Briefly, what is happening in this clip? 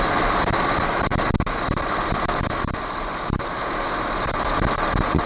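Steady hiss of R134a refrigerant flowing from a charging can through the hose into the car's low-side AC port, slowly fading.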